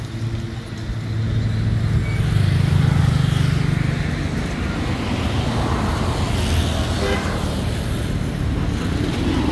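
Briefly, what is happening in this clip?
Road traffic noise.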